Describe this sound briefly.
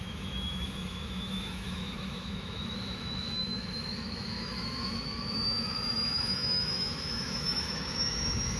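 Bell UH-1D Huey helicopter's turboshaft engine starting up: a whine rises steadily in pitch as the turbine spools up, over a low rumble, while the main rotor begins to turn.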